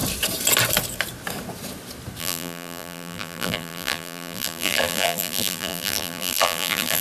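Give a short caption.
Scattered small clicks, knocks and rustles of gloved hands working on a Mercedes Sprinter diesel's engine wiring harness and its plastic connectors, a few clicks louder than the rest.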